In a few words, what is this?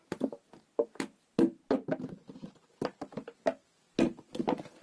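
plastic bottle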